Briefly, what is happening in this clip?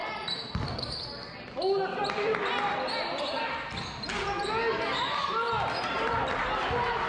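A basketball bounces with low thuds on a gymnasium's hardwood floor.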